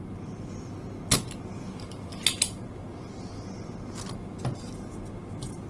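Spring-loaded desoldering pump (solder sucker) clicking sharply as it fires and is re-cocked while solder is cleared from joints on a circuit board: one snap about one and a half seconds in, a quick pair about a second later, then a few fainter clicks. A steady low hum runs underneath.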